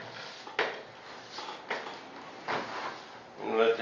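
Soft rustling and a few sharp clicks as a carbon-fibre layup is handled and lifted off its mold on a workbench. A man's voice starts near the end.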